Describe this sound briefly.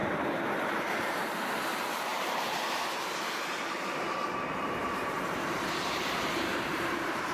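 Steady jet-engine noise of a Boeing 777-300 airliner coming in to land. A whine in the engine noise falls slowly in pitch as the plane passes.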